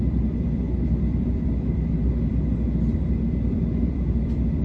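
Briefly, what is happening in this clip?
Cabin noise of a Boeing 737-700 on the ground: a steady hum of its CFM56-7B engines and air conditioning, with a faint steady high whine.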